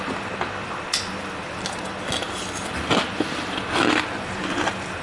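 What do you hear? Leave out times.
Metal spoon scraping and chipping at thick frost inside a freezer compartment: irregular, slightly crunchy scrapes and clinks of metal on ice, coming in several denser bursts.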